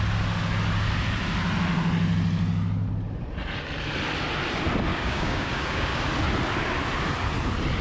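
Four-wheel drive towing a camper trailer driving through a muddy puddle: a steady engine hum over the rush of water and tyres. About three seconds in it changes to tyres running on a dirt road with wind on the microphone.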